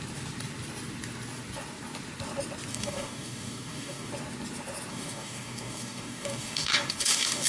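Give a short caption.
A page torn off a tear-off desk calendar.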